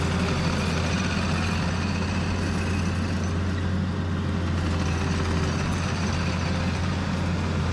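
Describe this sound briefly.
Diesel engine of heavy earthmoving equipment running steadily under work, with a few short bursts of hissy noise over it.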